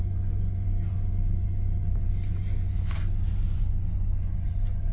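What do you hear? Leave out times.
2001 Volkswagen Golf's 1.6-litre eight-valve four-cylinder engine running steadily with a low, even hum.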